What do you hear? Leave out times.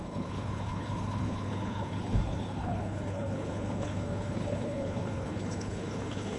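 Twin electric motors of a Dynam Grand Cruiser RC plane whining as it taxis, over a steady low rumble.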